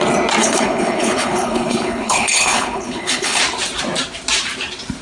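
Dishes and utensils knocking and clinking in a kitchen, a few scattered clinks and knocks, with a short rising whine at the very start.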